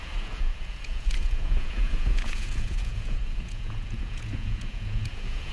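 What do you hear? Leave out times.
Water rushing and churning under a multi-rider raft speeding down an enclosed water-slide tube, with heavy wind rumble on the microphone and a few sharp knocks as the raft hits the slide walls.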